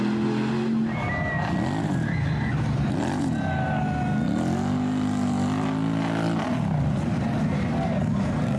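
Lifted pickup's engine revving, its pitch climbing as the truck pushes through mud. About a second in it gives way to ATV engines being revved, their pitch swinging up and down several times.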